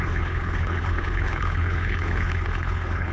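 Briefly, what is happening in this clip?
A light aerobatic aircraft's piston engine and propeller drone steadily in flight, heard from inside the cockpit.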